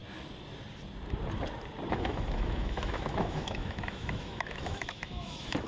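Mountain bike ridden fast over an indoor track: tyre rumble, chain and frame rattle with sharp knocks, and wind on the microphone, getting louder and rougher from about two seconds in.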